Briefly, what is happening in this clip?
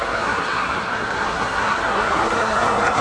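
Boeing 737 MAX's CFM LEAP-1B turbofan engines at takeoff thrust as the jet accelerates down the runway: a steady rumble and hiss with a faint whine, growing louder as it comes closest.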